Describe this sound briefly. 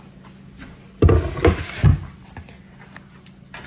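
Diced onion and habanero pepper scraped off a wooden cutting board into a stainless steel mixing bowl of seasoned meat: soft scrapes and light clicks over a faint low hum.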